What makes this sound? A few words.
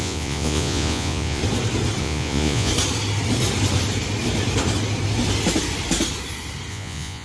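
freight train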